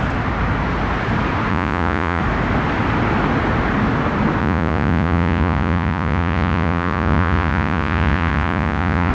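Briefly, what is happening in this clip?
Steady outdoor city ambience, mostly a low hum of distant traffic.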